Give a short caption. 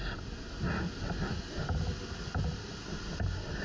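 Chevrolet truck engine idling, with a few light knocks and rubbing from the camera being handled.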